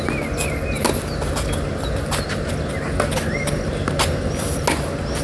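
Tennis ball struck by rackets in a rally on a clay court: two sharp, loud hits about a second in and near the end, with fainter hits and ball bounces between. Birds chirp faintly over a steady low outdoor hum.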